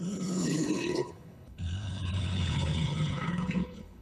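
A man belching twice after downing a glass of carbonated soda: a short burp, then a longer, lower one lasting about two seconds.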